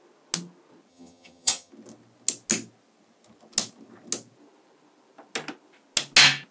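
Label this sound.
magnetic balls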